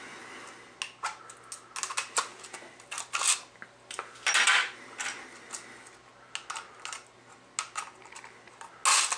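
Irregular sharp clicks and light metallic clinks of empty .50 AE brass cases being handled and stood on a tray, and of a Hornady hand priming tool seating primers into them. The loudest clicks come about four and a half and eight and a half seconds in.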